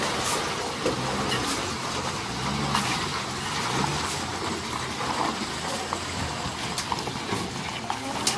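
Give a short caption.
Diesel engine of a Tata multi-axle tipper truck running as the truck crawls through a muddy, rutted track. Its note rises and falls and grows fainter as it moves away.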